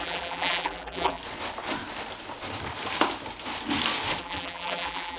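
Rustling and crinkling of packing chips and plastic wrapping as hands dig through a cardboard box, with one sharp click about three seconds in.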